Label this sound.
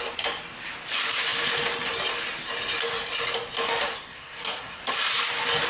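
small engine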